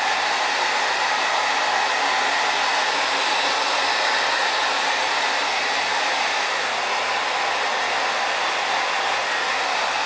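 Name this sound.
hair dryer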